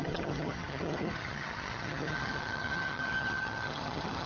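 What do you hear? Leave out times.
Wind rushing over a bicycle-mounted camera's microphone while riding, with motor traffic passing.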